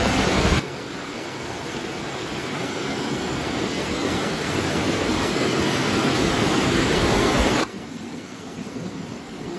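Steady rushing noise of a waterfall, broken by abrupt cuts. About a second in it drops and then builds slowly, and near the end it drops suddenly to a quieter hiss.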